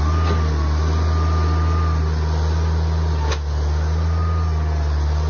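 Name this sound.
skid steer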